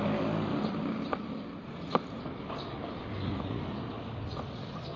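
Knife blade striking a cutting board while slicing shallots: a few sharp clicks, the loudest about two seconds in. Under it, a steady hum of road traffic, a little louder in the first second.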